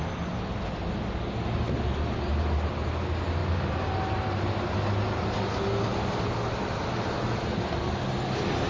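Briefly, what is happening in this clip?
Car engine and street traffic running steadily.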